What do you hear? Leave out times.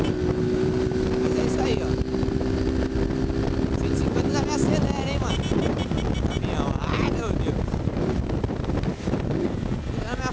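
Motorcycle engine running at steady road speed with wind rushing on the microphone.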